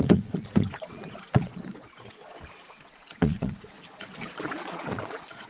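Paddling a canoe: paddle strokes through the water, with irregular knocks and thumps from the paddle and the canoe's hull, and a brief swish of water about four and a half seconds in.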